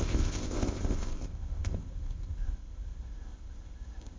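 Chairlift chair running through a lift tower: a loud rumbling rush as the chair's grip passes over the tower's sheave wheels, dying away after about a second and a half with a sharp click. After that comes a steady low hum of the moving chair on the cable.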